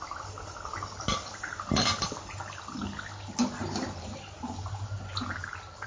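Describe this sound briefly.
Hot frying oil sizzling in a kadhai while fried gujiyas are scooped out with a wire-mesh skimmer that clinks and taps against the pan several times.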